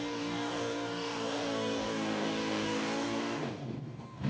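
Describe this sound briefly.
Outlaw 4x4 pulling truck's engine running flat out under load, a steady high-revving note.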